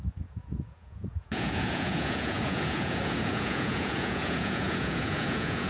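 Low, uneven rumbling for about a second and a half, then a sudden cut to the loud, steady rush of a waterfall.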